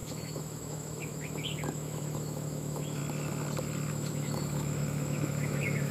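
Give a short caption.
Red-whiskered bulbuls giving short, scattered chirps over a steady high insect drone.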